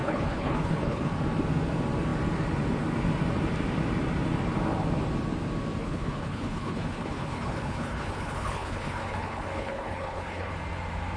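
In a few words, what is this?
leaf blower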